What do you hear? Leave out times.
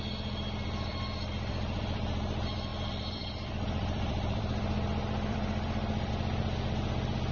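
Large bandsaw sawmill running steadily while its blade rips lengthwise through a durian-wood plank fed along the table.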